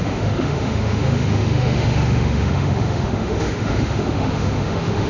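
Steady low rumble of a motor vehicle engine running nearby in street traffic.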